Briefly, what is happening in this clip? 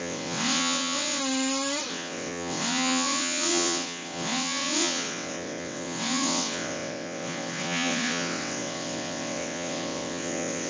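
Two-stroke chainsaw revving up and dropping back to idle again and again, about a dozen times, as it cuts through branches and brush. There are longer spells at idle between the cuts.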